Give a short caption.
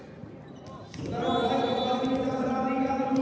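A volleyball bounced a few times on the hard floor of a sports hall.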